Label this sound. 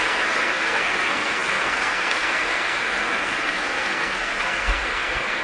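applause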